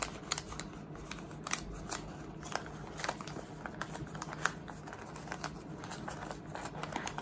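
Folded origami paper rustling and crinkling, with scattered small sharp clicks, as hands tuck the last flaps of a modular paper cube into their pockets.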